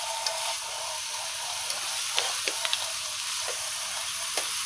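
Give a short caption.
Bean sprouts, fried tofu and oyster mushrooms sizzling in a hot wok as they are stir-fried, with a steady hiss and the irregular clicks and scrapes of a metal spatula and chopsticks against the pan.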